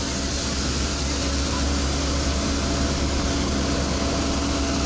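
Steady jet airliner noise on the apron: a loud, even roar with a constant high whine.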